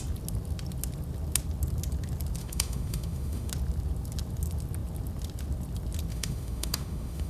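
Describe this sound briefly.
Wood fire burning in a fireplace: irregular sharp crackles and pops from the burning logs over a steady low rumble of the flames.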